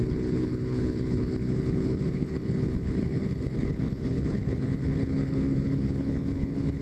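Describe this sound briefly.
Kawasaki KLX250SF's single-cylinder four-stroke engine running through its Muzzy aftermarket exhaust at cruising speed.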